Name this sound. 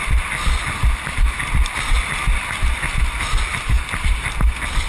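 footsteps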